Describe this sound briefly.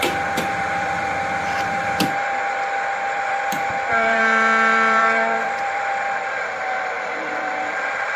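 H0-scale Roco ST44 model diesel locomotive running slowly on the layout: a steady mechanical hum with a constant tone, broken by a few sharp clicks.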